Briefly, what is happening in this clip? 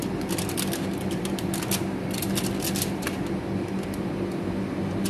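Steady low hum with scattered light clicks and crinkles from a plastic sauce squeeze bottle and aluminium foil being handled.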